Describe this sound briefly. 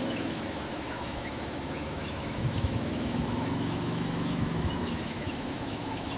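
Steady, high-pitched chorus of insects in roadside forest.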